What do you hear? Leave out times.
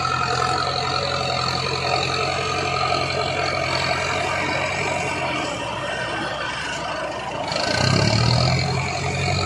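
XCMG hydraulic excavator's diesel engine working under load through a dig-and-swing cycle, with a higher whine over the engine note.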